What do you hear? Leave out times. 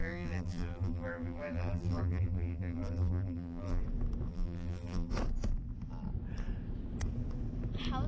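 Wind rumbling over the microphone of a camera carried aloft under a parasail, with a steady low hum beneath it and voices talking faintly.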